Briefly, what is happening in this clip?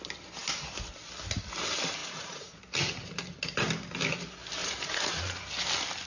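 Newspaper wrapping crinkling and rustling as it is pulled away, with several sharp clacks as sheathed knives in wood-and-aluminium scabbards are set down on a granite countertop.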